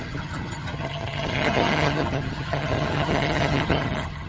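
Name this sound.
SUV engine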